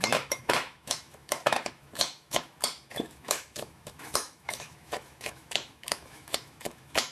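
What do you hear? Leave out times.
Metal spoon clinking and scraping against a ceramic bowl as ice cream is mashed and stirred together with crushed Oreo cookies.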